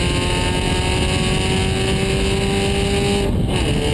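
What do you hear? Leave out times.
Race car engine heard from its open cockpit.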